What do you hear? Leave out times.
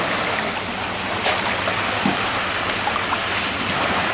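Shallow sea water sloshing and splashing around a snorkeller swimming face-down, with a few sharp small splashes.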